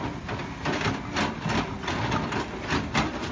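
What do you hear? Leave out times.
Volvo EC350DL crawler excavator's diesel engine running steadily as it digs.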